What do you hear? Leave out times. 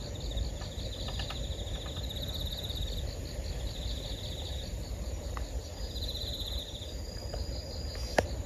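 Insects chirping in repeated high, pulsing trills over a low steady rumble.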